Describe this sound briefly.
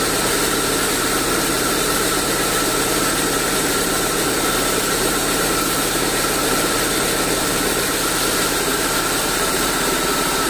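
Large band sawmill running steadily, its blade ripping old acacia timber on the log carriage, with a thin high whine over the machine's even hum.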